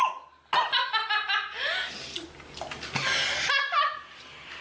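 People laughing: a quick run of short laugh pulses about a second in, then a higher, rising laugh past the middle.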